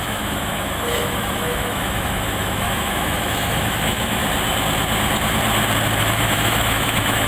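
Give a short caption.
Shunting locomotive dressed as Toby the Tram Engine running with a steady engine drone, growing gradually louder as it approaches and draws a coach past.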